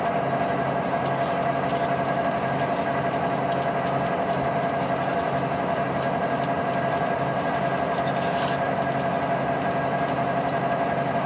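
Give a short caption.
KiHa 183 series diesel railcar running under power, heard from inside the carriage.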